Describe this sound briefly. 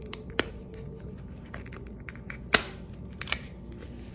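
Cosmetics packaging handled by hand: a cardboard box and a plastic NARS eyeshadow compact are turned over and unfolded, giving scattered sharp clicks and taps with light rustling in between.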